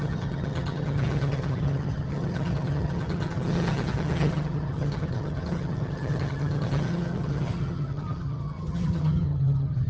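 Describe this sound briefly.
MAN Lion's City Hybrid bus heard from inside, on the move: the electric drive's whine rises slowly in pitch as the bus gathers speed.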